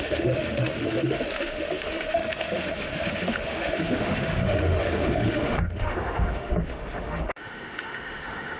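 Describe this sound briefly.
Underwater noise picked up by a diving camera.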